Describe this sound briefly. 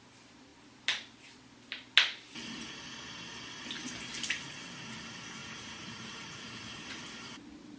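Bathroom sink routine.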